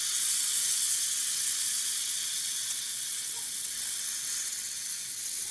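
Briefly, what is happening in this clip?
Dental saliva ejector sucking in the mouth with a steady hiss.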